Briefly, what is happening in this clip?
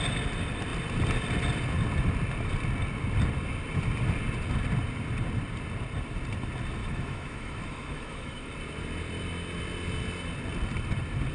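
Wind buffeting the microphone over the hum of a Honda Forza 125 scooter's single-cylinder engine while riding.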